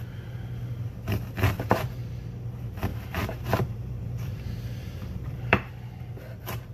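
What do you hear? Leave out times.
Chef's knife chopping an onion on a wooden cutting board.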